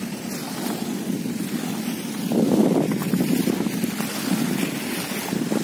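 Wind rushing over the microphone, with small waves washing onto a shell-and-shingle beach. The rush swells for about a second midway.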